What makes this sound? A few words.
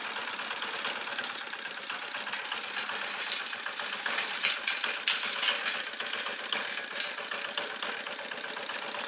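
diesel engine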